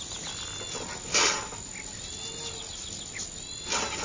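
Steady high-pitched insect drone, with two brief knocks about one and a half seconds in and near the end, and a few short high chirps.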